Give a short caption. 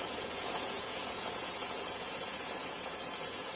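Small belt-driven fly-cutter spindle running steadily with a hiss as it slowly cuts gear teeth in a brass disk on a watchmaker's lathe.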